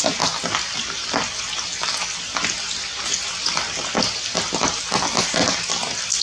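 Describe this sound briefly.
Rain falling on tree leaves: a steady, dense crackle of many small irregular drip clicks.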